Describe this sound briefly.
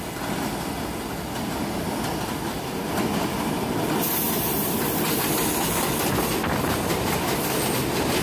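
Subway train on an elevated steel line approaching and running in alongside the platform.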